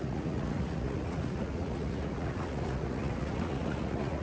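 Pacific surf washing and breaking in the shallows, a steady rush of water with no distinct events, with wind rumbling on the microphone.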